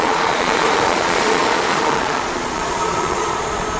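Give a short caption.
A passenger train approaching and running through the station, with a steady loud rumble and rail noise.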